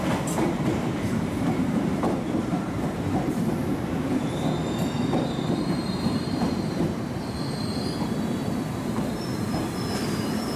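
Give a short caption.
London Underground Piccadilly line 1973 Stock tube train running into the platform and braking to a stop.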